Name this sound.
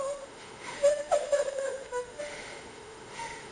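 crying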